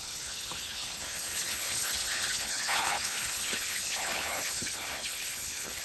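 Water from a garden hose spraying through an air-conditioner condenser coil from inside, jets hissing out between the fins onto the grass. A steady hiss that swells louder a couple of times.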